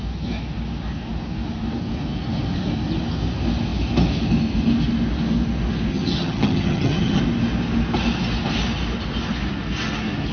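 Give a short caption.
A Pakistan Railways passenger train passes slowly on the platform track.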